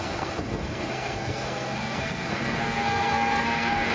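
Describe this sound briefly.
Container freight train hauled by an electric locomotive passing close by.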